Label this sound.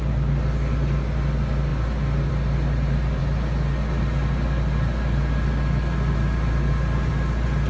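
machinery hum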